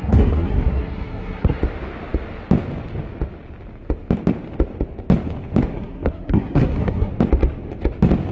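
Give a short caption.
Aerial fireworks shells bursting in quick succession.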